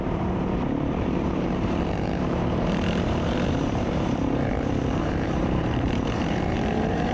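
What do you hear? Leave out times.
Dirt bike engines running at speed, the engine note rising and falling with throttle and gear changes, over steady wind and road noise.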